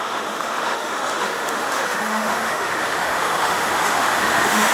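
Heavy truck engine running steadily with a constant low hum, growing slowly louder.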